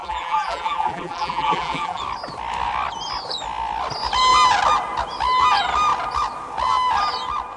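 Flock of red-crowned cranes calling: many trumpet-like cries overlapping. From about four seconds in, louder, clearer calls follow one another closely.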